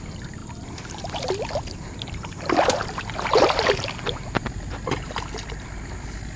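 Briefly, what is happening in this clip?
Water splashing and dripping as a wet cast net is hauled up out of shallow muddy water.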